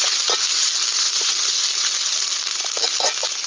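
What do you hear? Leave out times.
Fish roe and rice frying in a black iron wok: a steady sizzle, with the spatula scraping and clicking against the pan as it is stirred.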